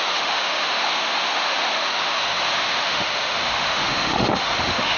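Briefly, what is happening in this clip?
River rapids rushing: a steady, even hiss of churning whitewater that holds level throughout, with little deep rumble.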